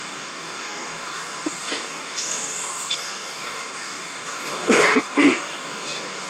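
Macaques calling: a few faint, high squeaks, then about five seconds in three short, harsh, cough-like bursts in quick succession.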